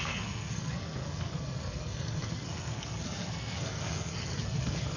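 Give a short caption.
Steady outdoor background noise.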